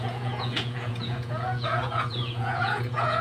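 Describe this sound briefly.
Free-range chickens clucking in short scattered calls.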